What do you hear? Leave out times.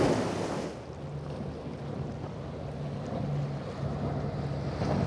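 Motor yachts running fast through rough inlet water.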